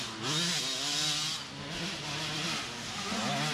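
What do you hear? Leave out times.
Dirt bike engines revving hard as youth riders race past, the pitch climbing and dropping with throttle and gear changes. More than one engine is often heard at once.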